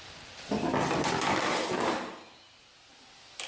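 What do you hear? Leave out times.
Hands working on a small outboard's recoil starter and pull cord.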